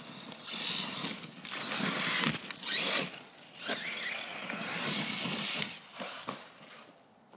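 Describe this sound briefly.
Radio-controlled HPI Vorza truck on Badlands 3.2 monster-truck tyres driving hard over loose dirt, its tyres churning and throwing dirt in repeated surges.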